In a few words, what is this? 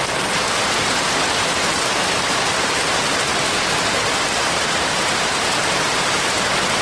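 rain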